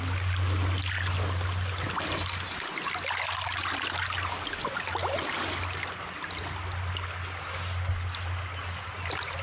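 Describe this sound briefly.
Shallow river water trickling and gurgling, broken by irregular splashes as a steelhead is handled in the shallows. A steady low hum runs underneath and drops out briefly a few times.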